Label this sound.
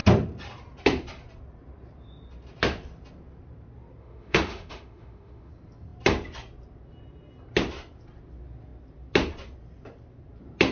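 cricket bat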